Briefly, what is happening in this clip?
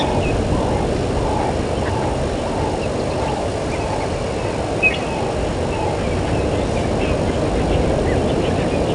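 Wild birds calling.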